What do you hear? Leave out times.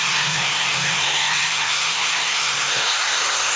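Angle grinder running continuously under load, its abrasive disc grinding rust off the steel head of an antique hatchet.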